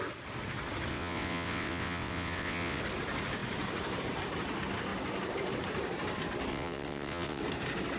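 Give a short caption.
A steam locomotive's chime whistle sounds in two long blasts.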